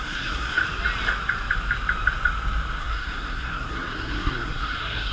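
Steady rush of river water around a rapids-ride raft, with a low rumble of wind on the microphone. About a second in, a short run of quick high pips.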